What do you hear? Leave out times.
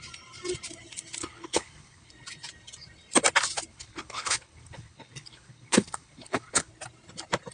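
Gloved hands handling new spark plug wires around the ignition coils: scattered small clicks, taps and rustles.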